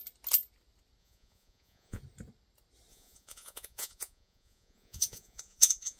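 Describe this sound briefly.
Small cut pieces of metal channel and hardware clinking and clicking as they are handled and set down on a rubber work mat, in irregular clusters of light knocks.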